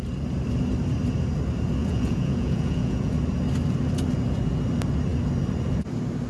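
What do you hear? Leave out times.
Steady low rumble of a vehicle in motion.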